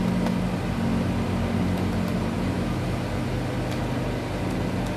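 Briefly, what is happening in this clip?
A steady low mechanical hum made of several held low tones.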